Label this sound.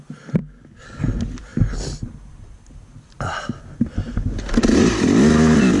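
dirt bike engine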